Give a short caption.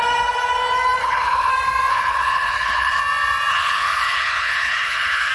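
A steady rising sweep tone with many harmonics, played loud through a stacked outdoor sound system.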